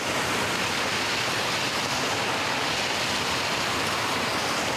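Cars driving through deep standing water on a flooded street, a Toyota Hilux pickup in front, their tyres throwing up a steady rushing spray.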